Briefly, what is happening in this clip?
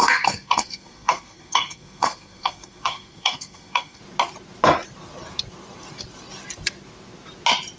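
Small wire whisk clinking against a glass bowl while beating egg yolks.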